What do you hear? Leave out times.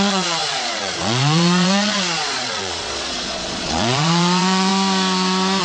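A two-stroke chainsaw runs steadily.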